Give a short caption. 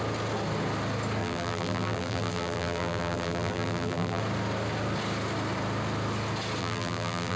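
Multi-purpose chopper/shredder running steadily under load as coconut husks are fed through it, a continuous machine drone with a dense noisy spread of shredding noise over it.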